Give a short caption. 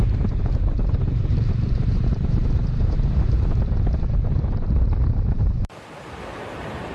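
Bajaj Dominar 400's single-cylinder engine running steadily while riding at road speed, mixed with a heavy low rumble.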